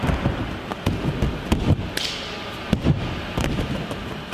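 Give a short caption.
A gymnast's hands and feet thudding on an inflatable air track through a tumbling run of handsprings and flips, one dull impact after another at uneven intervals.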